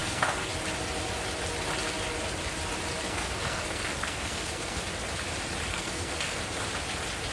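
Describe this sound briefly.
Steady heavy rain pouring down.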